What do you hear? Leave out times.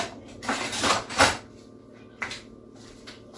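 Plates and cutlery clinking and knocking as they are handled, in irregular short clatters throughout, over a faint steady hum.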